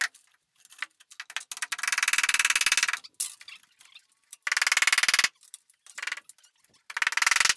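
Short bursts of rapid metallic clicking and rattling as a recessed can-light housing is fitted and adjusted on its sheet-metal bar hangers. There are four bursts, each lasting up to about a second, with quiet gaps between them.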